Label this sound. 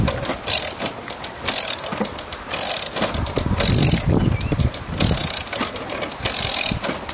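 ratchet windlass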